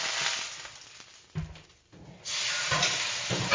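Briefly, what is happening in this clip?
Chicken breasts searing in olive oil in a nonstick frying pan, a steady sizzle.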